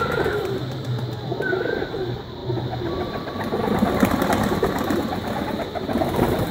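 Domestic pigeons cooing nearby, repeated low warbling calls about a second apart, with a stretch of busier clattering noise in the middle.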